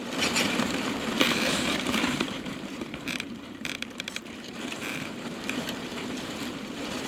dry bush beside Pedernales river: texas
17 April 2009, 03:22